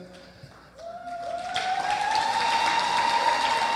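Audience applause after a man's singing stops, building from about a second in and holding steady, with a faint high thin tone rising and then holding over it.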